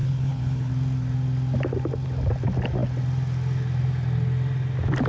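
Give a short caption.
Narrow-gauge diesel peat-railway locomotive running with a steady low engine hum as it approaches with its train of peat wagons. Clusters of clattering and clanking from the wheels and wagons come in three bouts.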